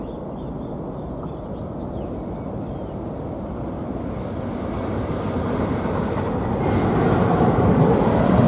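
EuroCity passenger train hauled by a red electric locomotive, approaching and passing. The rumble of its wheels on the rails grows steadily louder from about halfway through.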